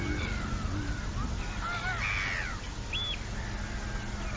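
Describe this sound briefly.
Many gulls and other shorebirds calling.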